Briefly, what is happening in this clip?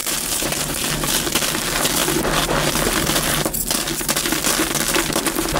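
Dyed gym chalk blocks and crumbled chalk crushed and squeezed by hand, a dense run of crunching and crackling played at double speed.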